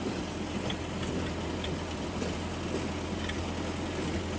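Railroad motor car (track speeder) running steadily as it rolls along the rails, with a constant low engine hum.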